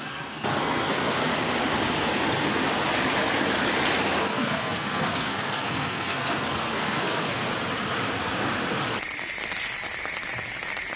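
Flood footage's own sound: a loud, steady rush of water and rain noise, with abrupt cuts between clips. Near the end it changes to rain pattering, dense small ticks over a steady high tone.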